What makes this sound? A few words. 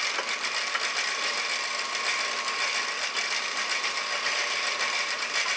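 lathe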